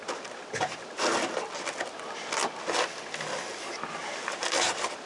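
Wood campfire crackling under roasting sausages: about five irregular pops and hissing spurts over a faint steady hiss.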